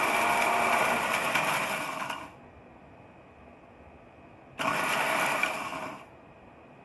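Electric spice grinder pulse-grinding whole roasted spices into powder. It is running at the start and winds down about two and a half seconds in, then a second, shorter pulse starts about five seconds in and dies away after a second and a half.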